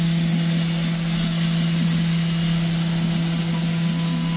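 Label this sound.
milling machine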